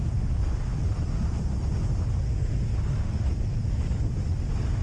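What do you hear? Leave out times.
Wind noise from the airflow of a Duo Discus glider in flight, buffeting the microphone of a camera mounted on its wing. It is loud and steady throughout.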